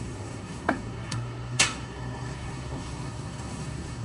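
Low steady electrical hum from an RV campground power pedestal just switched on, with a few faint clicks. It sounds terrible, a sign that something is wrong with the site's power supply.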